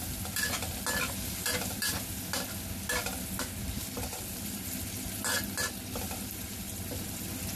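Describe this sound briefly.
Sliced chillies, shallots and garlic sizzling in oil in a honeycomb-surface stainless steel wok, stirred with a metal spatula that scrapes and clinks against the pan.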